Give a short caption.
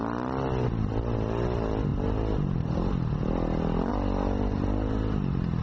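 Off-road motorcycle engine heard close up, its pitch rising and falling over and over as the throttle opens and closes and the rider shifts gears on a rough dirt trail.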